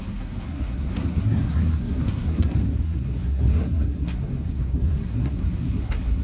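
Tram running along its track, heard from inside the passenger cabin: a steady low rumble from the wheels and running gear, with a few faint, sharp ticks.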